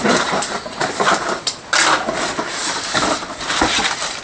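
A box and its packaging being opened and handled by hand: irregular rustling and scraping with a few sharp clicks, the loudest a sharp crackle about two seconds in.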